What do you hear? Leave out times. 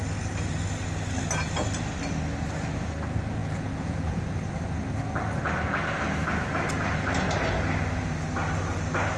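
Heavy diesel engine of a truck or crane idling steadily.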